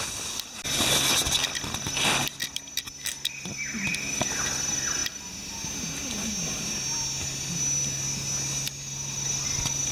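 Tropical forest ambience with a steady high insect drone. Loud rustling and crunching, like feet or hands in dry leaf litter, fills the first few seconds and is followed by a scatter of clicks.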